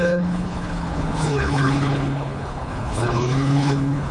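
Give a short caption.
Dodge Challenger Hellcat's supercharged 6.2-litre HEMI V8 accelerating hard through the gears, running with a new Corsa carbon-fibre air intake that makes it way louder.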